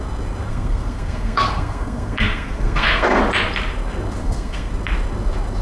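Snooker break-off. A sharp click of the cue striking the cue ball about one and a half seconds in is followed under a second later by a louder crack as the cue ball hits the pack of reds. Then comes a quick cluster of ball-on-ball clicks and cushion knocks as the reds scatter, with a few lone clicks after.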